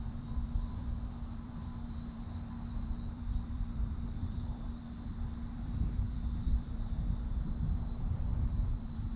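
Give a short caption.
Insects chirring steadily in a high, continuous band, over a low, uneven rumble and a faint steady hum.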